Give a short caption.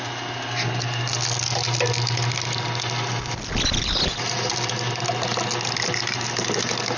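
Screw-type cone log splitter boring its spiral steel cone into a log: the drive motor hums steadily while the wood creaks, crackles and snaps as the log is forced apart.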